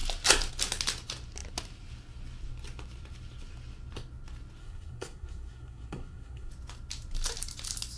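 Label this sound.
card pack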